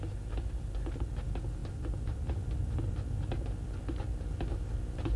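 Footsteps of several people walking across a hard floor: an irregular patter of short clicks, about three or four a second, over a low steady hum.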